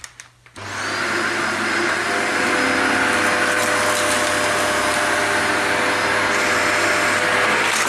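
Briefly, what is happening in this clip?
Shark Anti Hair Wrap Powered Lift-Away upright vacuum cleaner: a few clicks and knocks.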